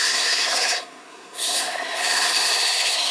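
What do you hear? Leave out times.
A woodturning tool cutting the face of a spinning wooden platter on a lathe.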